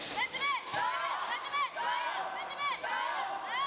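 Several high-pitched voices shouting short, overlapping calls of encouragement over and over as a wushu competitor starts his routine.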